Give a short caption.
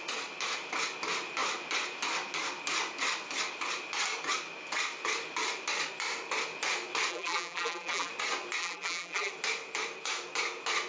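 Metal spatula scraping back and forth over a thin layer of freezing ice cream on a steel cold plate, spreading and working it for rolled ice cream.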